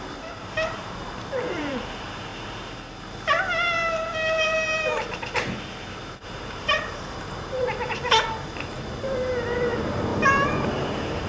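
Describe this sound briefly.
Oriental Siamese cats chattering and meowing at birds they are watching: a string of short chirping meows and bending calls.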